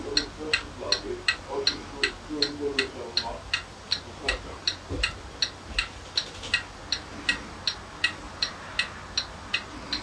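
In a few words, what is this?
mantel clock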